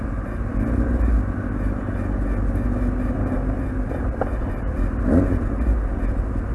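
Sport-bike engine running low and steady in slow traffic, with a quick rev about five seconds in.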